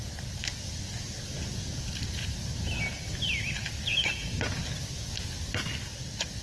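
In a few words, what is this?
basketball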